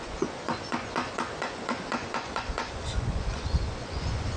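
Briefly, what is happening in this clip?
Wooden mallet striking a chisel to chop waste out of a joint in soft pallet wood: a few harder knocks.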